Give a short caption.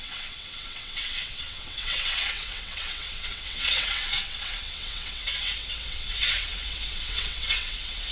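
Sound decoder of a Minitrix N-scale class 01 150 model steam locomotive playing a steady steam hiss.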